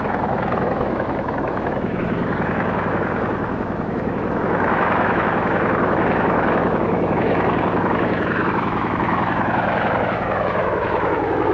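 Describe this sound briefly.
Light helicopter flying low, its engine and rotor running steadily.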